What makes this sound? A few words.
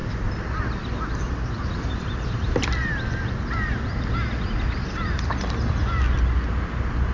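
bird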